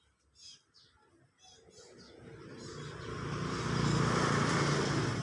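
A motor vehicle approaching, its noise growing steadily louder over about two seconds and then holding until it cuts off suddenly; faint high chirps come before it.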